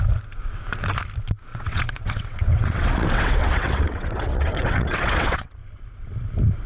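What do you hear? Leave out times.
Whitewater rushing and splashing around a kayak, heard through a helmet-mounted camera with rumble on the microphone.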